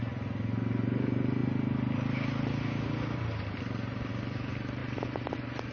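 A steady low drone, like an engine running nearby, that eases slightly about three seconds in. A few brief clicks near the end.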